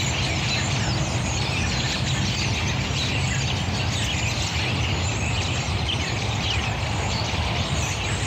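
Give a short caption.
A large flock of birds calling and chirping all at once, a dense, continuous chatter of many short high calls, over a low background rumble.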